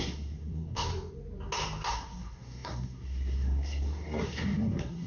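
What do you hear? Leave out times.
A few short, scattered clicks and rustles of something being handled, over a low rumble.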